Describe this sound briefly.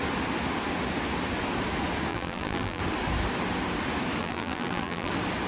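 Heavy rain falling steadily in a dense downpour, an even hiss.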